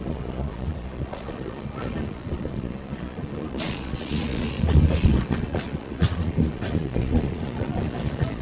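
Indian express train coaches running, heard from the open doorway: a steady rumble with the wheels clicking and clattering over rail joints and points. About four seconds in there is a short burst of hiss.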